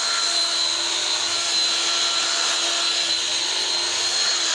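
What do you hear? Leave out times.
Handheld electric sander with a round pad running steadily while sanding a wooden plank smooth, a high motor whine.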